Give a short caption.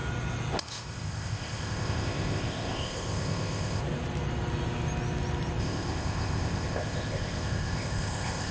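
Golf driver striking a ball off the tee.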